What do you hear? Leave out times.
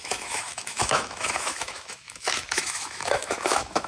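Matchbox blister pack being torn open by hand: the cardboard backing card ripping and the plastic blister crinkling in irregular crackles.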